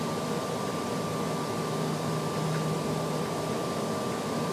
Bylo půl na půlnoc a bylo to krásné
Jihomoravský kraj, Jihovýchod, Česká republika, 10 April 2020, 23:30